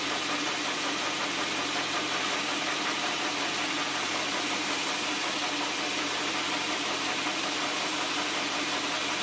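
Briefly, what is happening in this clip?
Band sawmill running with its blade sawing through a teak log: a steady mechanical drone with a strong hum and a hiss over it.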